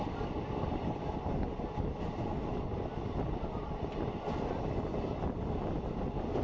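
Steady rumble of a passenger train running along the track, heard from on board through an open window.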